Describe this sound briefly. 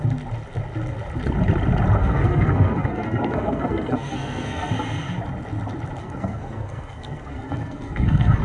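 Scuba diver breathing through a regulator underwater.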